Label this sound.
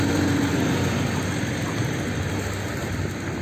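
car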